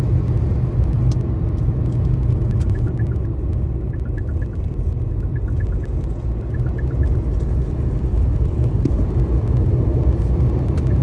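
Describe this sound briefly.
Steady low road rumble of a car being driven, heard from inside the cabin.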